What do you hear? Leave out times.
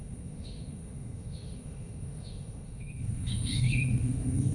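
Dawn chorus of small birds chirping with many short repeated calls, over a steady high-pitched hiss.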